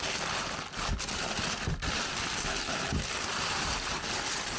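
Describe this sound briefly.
Tissue paper rustling and crinkling as it is pushed and pulled about inside a cardboard shoe box.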